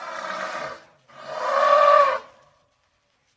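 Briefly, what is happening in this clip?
An elephant trumpeting.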